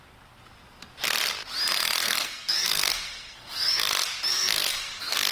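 Electric impact wrench running down the bolts of a Salisbury differential case in short hammering bursts, one bolt after another, about six in all, starting about a second in. Each burst carries a motor whine that rises and falls.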